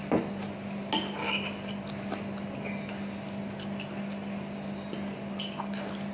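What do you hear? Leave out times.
A metal spoon and fork clinking and scraping against a ceramic bowl while eating fried rice, with a few sharp clinks.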